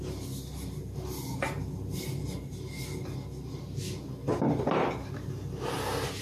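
Pastry being unrolled off a rolling pin over a metal tart tin and pressed down by hand: soft handling sounds, a couple of sharp knocks about four and a half seconds in, then a brief soft rubbing.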